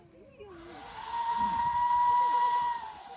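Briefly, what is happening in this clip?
Small steam tank locomotive's whistle sounding one long blast: a hiss of steam.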